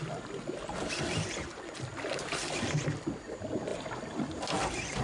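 Water splashing and sloshing around a small boat as a hooked fish is fought on rod and reel, with one short, louder burst about four and a half seconds in.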